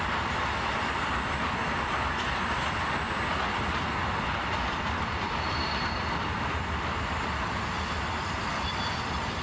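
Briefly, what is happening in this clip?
Freight train of bogie hopper wagons rolling steadily past at close range: a continuous rumble of wheels on rails.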